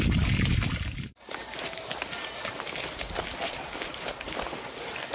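Water running into a fish pond, heard as a loud low rumble that cuts off suddenly about a second in. After that comes quieter outdoor background with a steady patter of footsteps walking along a path.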